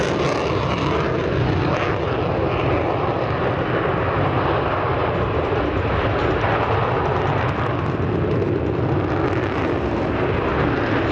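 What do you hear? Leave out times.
Loud, steady jet noise from a Danish F-16 fighter's single turbofan engine as it flies display manoeuvres.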